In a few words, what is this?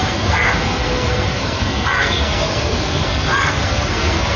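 crow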